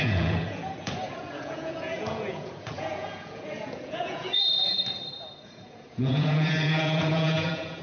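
A basketball bouncing on a concrete court while players and onlookers shout. A short, high-pitched whistle sounds about halfway through, and loud voices come in near the end.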